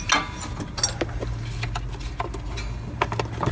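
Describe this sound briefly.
The drive belt cover of a Honda Elite 250 scooter being worked loose and pulled off by hand.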